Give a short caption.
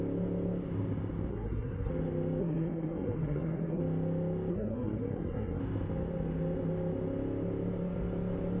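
2020 Yamaha MT-10 SP's 998 cc crossplane inline-four running through an Akrapovic exhaust under riding, its note stepping up and down with throttle and gear changes.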